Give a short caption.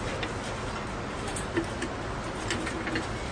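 Small wood fire crackling in a metal twig stove.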